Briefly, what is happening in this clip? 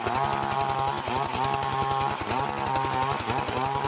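Engine of a homemade circular-saw rig running under load.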